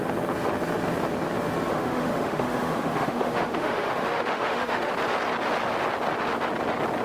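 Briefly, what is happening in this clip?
Outboard motor running steadily at planing speed, with wind on the microphone and water rushing past the hull.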